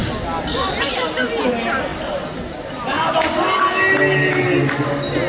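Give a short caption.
A basketball bouncing and being dribbled on a wooden gym floor during play, irregular thuds echoing in a sports hall, with players' voices mixed in.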